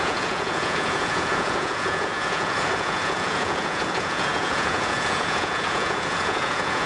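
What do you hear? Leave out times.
Machinery of a steam-powered sawmill running, with a steady high whine over a loud clatter.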